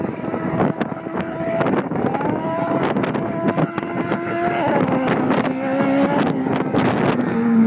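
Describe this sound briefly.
All-motor 2.6-litre K24-stroker four-cylinder in a Honda Civic EG, running on individual throttle bodies through a hood-exit header, accelerating hard down the street. Its pitch climbs in steps through the gear changes and it grows louder as it approaches.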